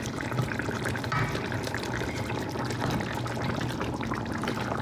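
Chicken in a thick bumbu sauce cooking in a stainless steel pan, stirred with a plastic spoon. One short sharp knock comes about a second in, and a lighter one later.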